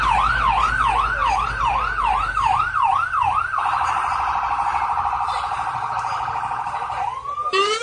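Emergency vehicle siren changing modes. First a yelp of about two sweeps a second, then a rapid warble lasting about three and a half seconds, then a slower wail that winds up in pitch near the end.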